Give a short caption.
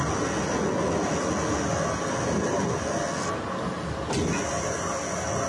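Heavy unloading machinery's engine running steadily.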